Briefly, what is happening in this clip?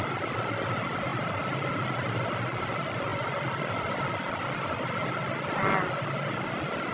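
Steady road traffic noise from a busy street.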